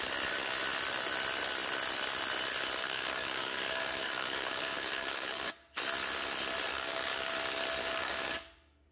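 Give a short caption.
Impact wrench hammering steadily as it runs up the threaded adjusting rod to tension the fan belts.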